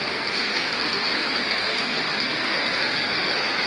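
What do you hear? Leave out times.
Heavy rain falling on a wet paved street: a steady hiss with scattered drop splashes.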